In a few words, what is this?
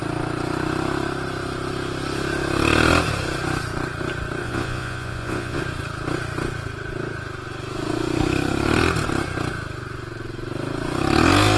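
ATV engine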